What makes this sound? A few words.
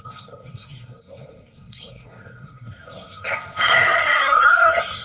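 rooster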